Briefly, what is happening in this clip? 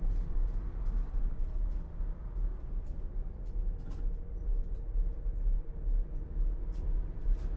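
ČKD Tatra T6A5 tram running on its track, heard from the driver's cab.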